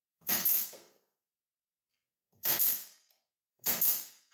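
Pneumatic nail gun firing three times into a wooden beehive frame, each shot a sharp crack with a short hiss of exhaust air. The last two shots are about a second apart.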